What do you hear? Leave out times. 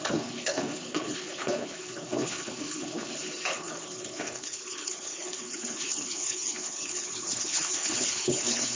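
Minced garlic sizzling in hot oil in a stainless steel pot, with a wooden spatula stirring and scraping against the metal in frequent short clicks.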